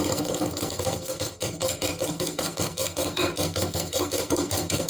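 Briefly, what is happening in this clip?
Wire whisk beating against a glass bowl: a fast, steady rattle of clicks.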